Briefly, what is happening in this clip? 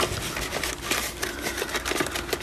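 Paper banknotes and a paper envelope rustling with small crisp clicks as cash is handled and slipped into a binder envelope.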